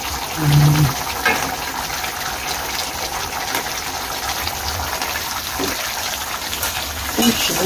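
Tomato and red-wine sauce simmering quietly in an enamelled cast-iron braiser with beef shanks, as a spoon scoops it up and pours it back over the meat. A sharp clink of the spoon against the pan comes near the end.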